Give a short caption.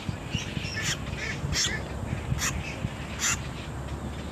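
Little egret nestlings giving short, harsh calls, many brief sharp notes scattered irregularly, some in quick clusters.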